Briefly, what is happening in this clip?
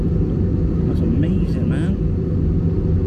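Steady drone of a passenger jet's cabin in flight, a loud low hum with engine and airflow noise.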